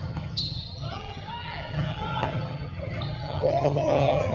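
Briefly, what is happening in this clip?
Basketball dribbled on a hardwood gym court, with repeated low bounces, while players and spectators call and shout, their voices echoing in the hall.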